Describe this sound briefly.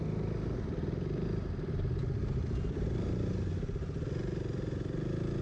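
Motorcycle engine running steadily at low speed, heard close up from the rider's seat.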